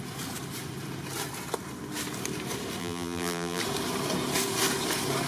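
A motor engine running steadily, slowly growing a little louder, with scattered small crackles and clicks over it.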